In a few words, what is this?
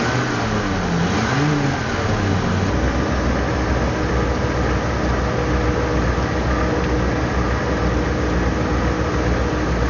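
RV engine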